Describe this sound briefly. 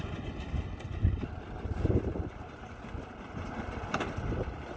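Kubota tractor's diesel engine running steadily as it drives a mini round baler through straw, with a steady high whine over the engine.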